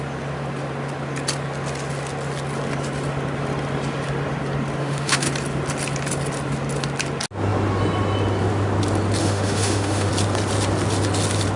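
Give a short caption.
Hands crushing moulded clumps of sand and cement, a gritty crumbling full of small crackles as the clumps break up and the grains pour into a barrel, over a steady low hum.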